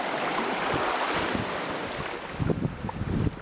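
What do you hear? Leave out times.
Steady wash of shallow sea water and wind at the shoreline.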